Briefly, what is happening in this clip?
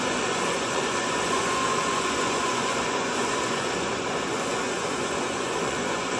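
MAP gas torch flame hissing steadily against the edge of a steel wheel rim turning slowly on a metal lathe, with the lathe running underneath.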